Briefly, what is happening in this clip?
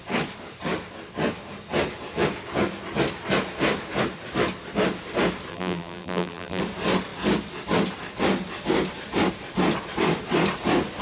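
BR Standard Class 2MT 2-6-0 steam locomotive No 78022 hauling a train.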